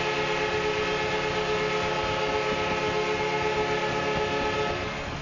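Arena goal horn sounding after a home goal: one long, steady blast like a train horn, with several tones held together. It cuts off about four and a half seconds in, over crowd noise.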